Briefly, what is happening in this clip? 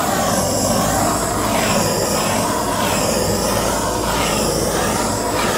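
Handheld butane torch running with a steady hiss as it is passed over wet acrylic paint to pop air bubbles.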